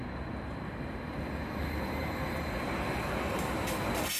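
A Vy Class 75 (Stadler FLIRT) electric multiple unit moving slowly through the station: a steady low rumble that grows a little louder. Near the end comes a short, loud hiss.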